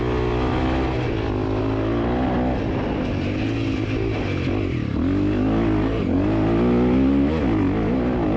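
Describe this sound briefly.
Honda CRF300L's single-cylinder four-stroke engine running under way, its pitch rising and falling again and again with the throttle.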